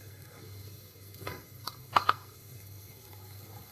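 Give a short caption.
A ladle stirring a simmering coconut-milk curry in a pot.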